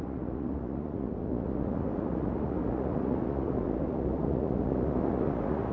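Wind buffeting a phone's microphone: a steady, low rush of noise with a fluttering rumble underneath.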